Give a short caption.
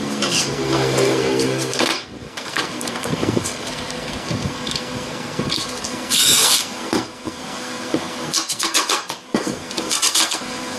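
Cordless impact driver driving screws into a wooden frame in several short bursts, with clicks and knocks from clamps and timber being handled between them.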